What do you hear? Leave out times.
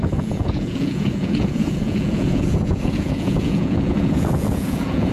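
A moving train: a steady rumble of wheels on rails, with wind buffeting the microphone.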